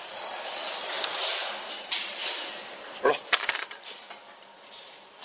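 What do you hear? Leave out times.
Scattered sharp metallic clinks of a hex key and steel fittings being handled on a conveyor guide rail, over a steady background hiss.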